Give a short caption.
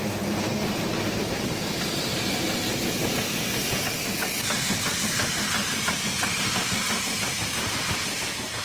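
Steam rotary snowplow Xrot d 9213 (Leslie patent, built by SLM in 1910) running on the rails with its electric locomotive: loud hissing steam, a low steady hum and wheels clicking over the rails.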